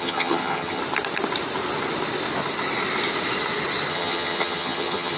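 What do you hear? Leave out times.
Steady high-pitched drone of insects in summer vegetation.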